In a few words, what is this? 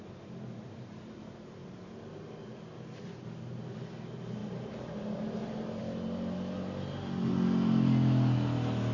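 vehicle engine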